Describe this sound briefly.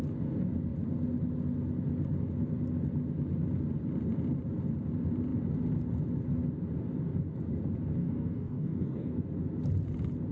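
Car cabin noise while driving on the road: the engine and tyres making a steady low rumble with an even hum.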